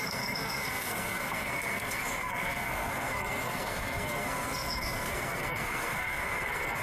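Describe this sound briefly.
Steady outdoor background hiss and low rumble.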